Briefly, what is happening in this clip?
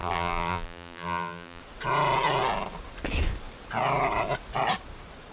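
Small wire-haired terrier growling playfully while it tugs at a stick, in a run of short growls broken by pauses, with a few sharp clicks in between.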